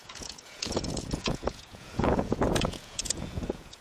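Wind gusting across the microphone, with surges of buffeting about a second in and again past the middle, and a few light clicks and knocks from handling gear.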